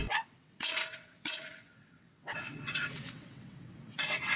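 Metal cookware clanging twice, about half a second apart, each hit ringing on briefly; then a softer rustling noise and a short clatter near the end, as the pot used for butter popcorn is handled.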